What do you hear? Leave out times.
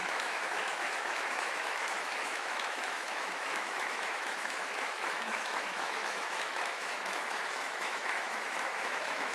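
Audience applauding steadily.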